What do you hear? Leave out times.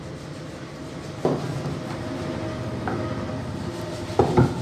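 Woodworking shop noise.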